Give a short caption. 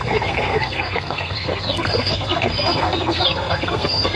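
A flock of caged Japanese quail calling.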